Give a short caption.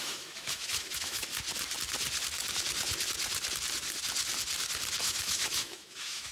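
Gloved hands rubbing and scratching over a knit top and hair.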